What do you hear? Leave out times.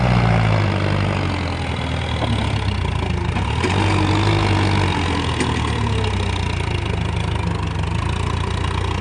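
A recording of a tractor engine running, with its pitch falling away in long sweeps.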